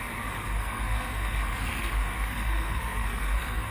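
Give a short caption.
Steady wind rumble and road noise from a vehicle driving at highway speed, with wind buffeting a front-mounted camera's microphone.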